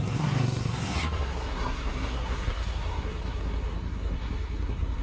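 Motorcycle engines running as bikes ride by, with steady wind and road noise. About a second in the sound changes abruptly to a steadier low engine drone.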